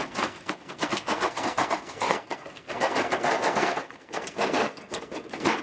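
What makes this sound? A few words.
stones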